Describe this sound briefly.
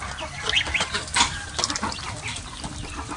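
Goslings peeping softly in short, scattered calls while they peck food from a plastic feeder, with small taps of bills on the plastic.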